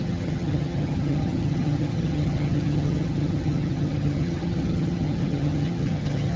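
Steady low rumble inside an Airbus A318 cockpit with the engines running, plus a steady hum that stops near the end.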